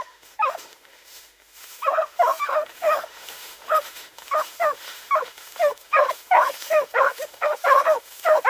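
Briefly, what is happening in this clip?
A brace of young beagle hounds giving tongue while running a rabbit.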